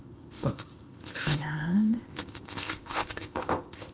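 A small cylindrical tube package being opened and handled: a sharp click a little over half a second in, then a run of quick, scratchy tearing and rustling clicks through the second half.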